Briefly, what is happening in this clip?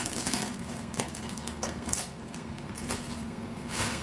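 Foil trading-card pack wrapper crinkling as it is torn open and handled by hand, in a series of short bursts.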